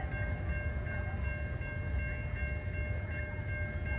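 Grade-crossing warning bell ringing steadily, its tones unbroken, over a low rumble.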